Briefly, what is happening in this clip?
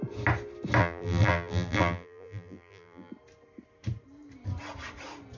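Kitchen knife chopping on a bamboo cutting board.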